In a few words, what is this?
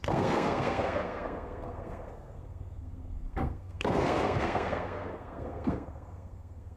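rifle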